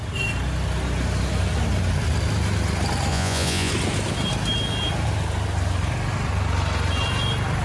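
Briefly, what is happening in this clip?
Busy town traffic heard from a moving two-wheeler, over a steady low rumble of engine and wind.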